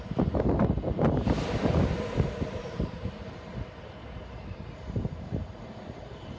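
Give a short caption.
Exhaust of a 2017 Mercedes-Benz GLS550's 4.7-litre twin-turbo V8, in Sport mode, idling and being revved.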